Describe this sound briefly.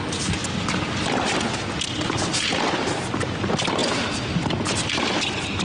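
Tennis baseline rally on a hard court.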